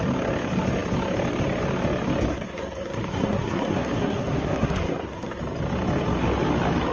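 Old Mariner 20 hp two-cylinder two-stroke outboard engine running in a test barrel, just started, its note sagging briefly twice.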